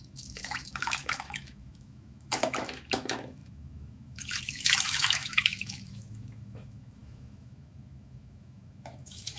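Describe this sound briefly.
Water poured in several separate pours from a small plastic cup into small clear acrylic tanks, splashing and trickling.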